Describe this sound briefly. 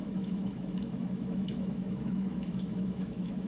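Steady, even low hum from an ambient background track, with faint scattered ticks over it.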